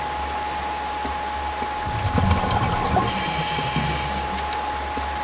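Scuba regulator breathing underwater: an exhale of bubbles gurgling about two seconds in, then the hiss of an inhale through the regulator about a second later. A faint steady tone runs under it.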